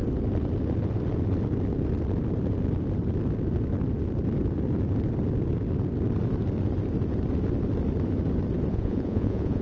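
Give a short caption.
Steady low rumble of airflow buffeting a wing-mounted camera's microphone as an electric ultralight aircraft flies, mixed with the noise of its propeller.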